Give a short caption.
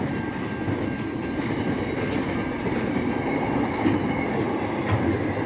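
Container freight train of loaded flat wagons rolling past close by: a steady rumble of wheels on rails with many small irregular clicks, unbroken throughout.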